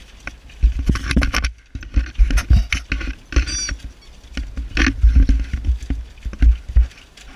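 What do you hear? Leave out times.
English setter puppies licking and nosing a peanut-buttered GoPro.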